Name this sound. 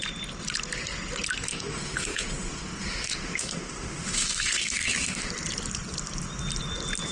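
water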